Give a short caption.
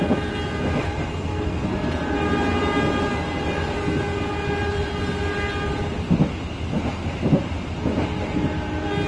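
Steady rumble and wheel clatter inside a moving passenger coach.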